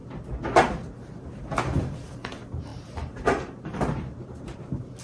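A cat jumping and landing on a bed's soft bedding while chasing a wand toy, heard as a series of short, irregular thumps and rustles.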